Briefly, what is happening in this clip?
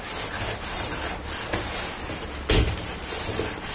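Pizza dough being kneaded by hand on a granite countertop.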